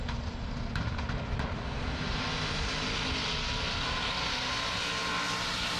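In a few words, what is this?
race car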